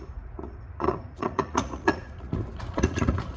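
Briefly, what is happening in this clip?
Metal clicks and taps as the Janus guard body and its bolt are handled and brought up to the retrieval tool's inner barrel.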